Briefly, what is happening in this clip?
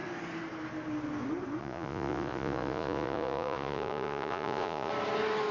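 High-performance car engines on a race circuit, their notes rising and falling as the cars accelerate and shift gears.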